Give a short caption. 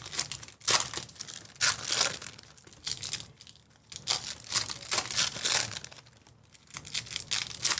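Foil trading-card pack wrappers being torn open and crinkled in the hands, in a string of short crackling bursts with brief pauses between them.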